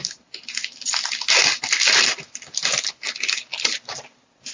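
Wrapper of an Upper Deck hockey card pack crinkling and tearing in a run of rustles as it is ripped open, with a short soft thump at the end.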